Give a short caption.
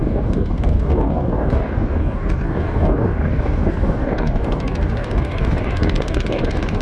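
Wind buffeting the camera's microphone in a steady low rumble, with a boat's engine running steadily on the river underneath it.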